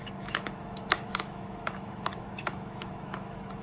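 A metal spoon clicking and tapping against a plastic bowl of Golden Morn cereal, about eight sharp, irregular clicks over a few seconds, over a steady background hum.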